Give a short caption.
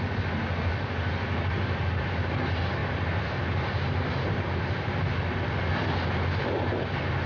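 LHB passenger coach of a superfast express running at about 130 km/h, heard from inside by a door window: a loud, steady rush of wheels on the track mixed with wind.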